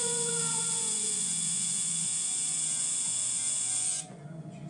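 Tattoo machine running with a steady electric buzz as the needle works ink into skin. It cuts off suddenly near the end.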